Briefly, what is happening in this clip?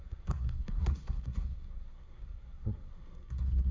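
Typing on a computer keyboard in short runs of keystrokes with brief pauses between them.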